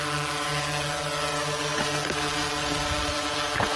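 Small quadcopter's electric motors and propellers humming steadily as it descends to land under autopilot. A few short clicks come about one and a half and three and a half seconds in.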